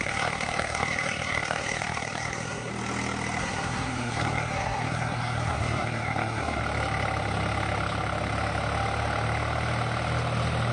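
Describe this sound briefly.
Swaraj 735 FE tractor's diesel engine running steadily as it pulls a tine cultivator through soil.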